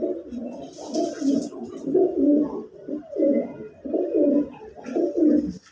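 Domestic pigeons cooing: a continuous run of low coos, one about every half second to a second.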